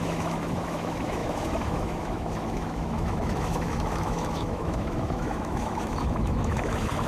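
Wind on the microphone and lake water slapping against the side of a small boat. A low steady hum fades out about halfway, and a few sharp clicks come near the end.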